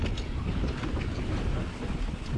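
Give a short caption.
Wind buffeting an action-camera microphone as a downhill mountain bike runs fast down a dirt trail, with knobby tyres rumbling over the ground and the bike rattling and knocking over bumps.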